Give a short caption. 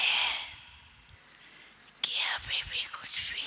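Speech only: an elderly woman talking into microphones in short, breathy phrases separated by pauses.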